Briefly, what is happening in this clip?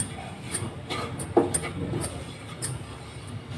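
Wooden spatula scraping and tapping on a metal pan while stirring wheat flour roasting in ghee.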